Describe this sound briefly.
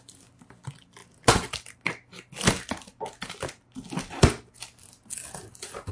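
Cardboard shipping box being opened and unpacked.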